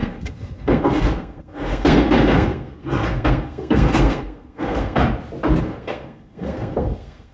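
Cupboard doors and drawers being opened and banged shut in a rapid, irregular run of knocks and clatter; the loudest comes a little past one and a half seconds in.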